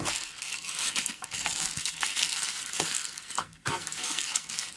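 Clear plastic packaging bag crinkling and rustling in irregular crackles as hands handle it.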